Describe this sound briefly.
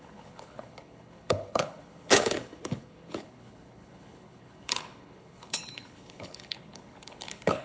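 A collapsible plastic food container and its lid are handled on a countertop, making irregular sharp clicks, taps and knocks.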